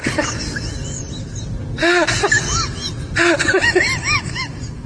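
A cat giving short chirping calls in quick runs of two to four, each call rising and then falling in pitch.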